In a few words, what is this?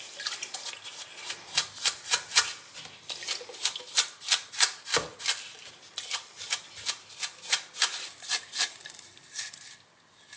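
brush scrubbing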